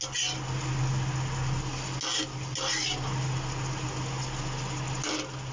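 Metal spatula scraping and stirring pork in thick shrimp-paste sauce in a pan, a few sharp scrapes against the pan over a faint steady sizzle of the simmering, oily sauce, with a constant low hum underneath.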